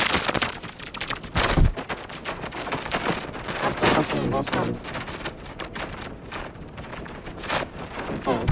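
Dense, irregular crackling and clicking, with a few short snatches of voice.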